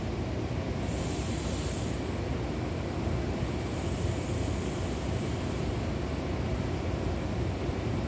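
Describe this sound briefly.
Standing Amtrak passenger train with its diesel locomotives idling: a steady low rumble.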